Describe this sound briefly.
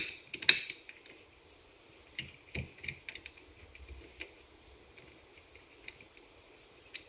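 Metal tools clinking and being handled during wheel-hub work.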